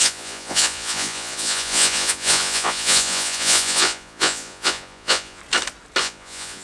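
Dry reed thatch crackling and rustling as bundles are worked into the roof. About four seconds in it turns into a run of sharp, evenly spaced crackling strokes, about two a second.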